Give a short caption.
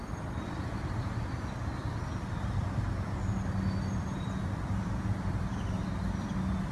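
A steady low hum that swells and fades.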